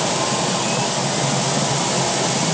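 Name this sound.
glider airflow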